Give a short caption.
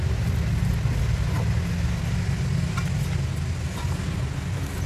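Steady low engine rumble in the background.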